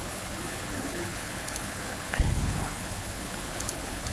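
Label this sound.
computer mouse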